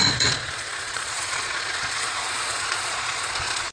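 Noodles and egg frying in a pan with a steady sizzle. In the first half second there is a short, loud clatter and scrape as scrambled egg is pushed off a plate into the pan with a wooden spatula. The sound drops out for a moment near the end.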